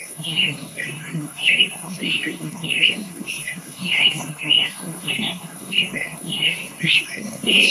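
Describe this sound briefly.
Small birds chirping.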